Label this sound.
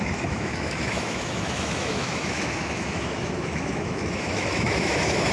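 wind and waves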